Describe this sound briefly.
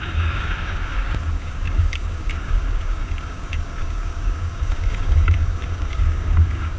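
Suzuki Burgman 200 single-cylinder scooter riding along a gravel road. Low wind rumble on the microphone sits over the steady hum of the running scooter and its tyres on gravel, with a few sharp stone ticks scattered through.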